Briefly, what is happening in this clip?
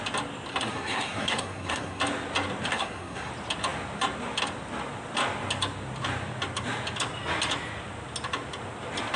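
A fuel filter with a glass sediment bowl being fitted and tightened by hand on a tractor engine: a run of irregular small clicks and taps of the parts being handled.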